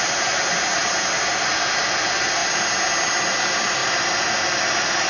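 Embossing heat gun blowing steadily, a continuous rush of hot air with a faint high whine, melting embossing powder to build up a thick layer.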